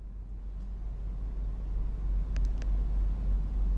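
A loud, steady low rumble with a faint hiss above it, growing slightly louder, with two faint clicks a little past halfway.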